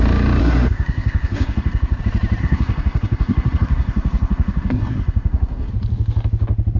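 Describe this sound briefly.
ATV engine running.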